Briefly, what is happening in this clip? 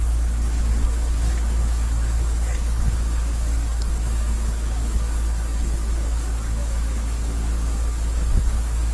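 Steady low electrical hum with a constant hiss of recording noise, and a few brief faint high ticks.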